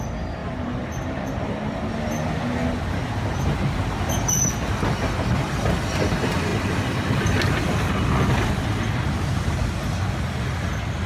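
Vintage electric tram rolling slowly past on street rails: a low rumble of wheels and running gear that swells as it draws close, with a few sharp knocks around the middle.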